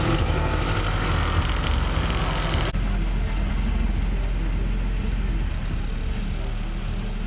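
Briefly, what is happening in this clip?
Car engine idling with a steady low hum under general outdoor noise.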